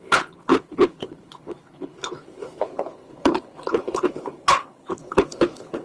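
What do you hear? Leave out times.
Close-miked chewing of chalk mixed with wet chalk paste: a dense run of sharp crunches and wet mouth clicks, with squelching of the paste.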